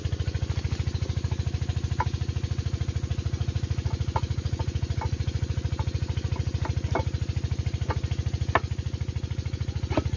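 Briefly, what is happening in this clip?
An engine running steadily at a constant speed, a continuous low pulsing drone, with faint voices in the background at times.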